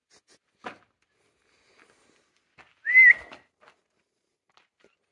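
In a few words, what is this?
whistle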